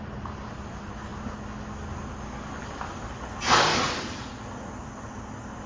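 Diesel semi-truck idling with a steady low hum as it backs its trailer in, then a sudden loud hiss of air brakes a little past halfway that fades over about a second as the truck stops and its brakes are set.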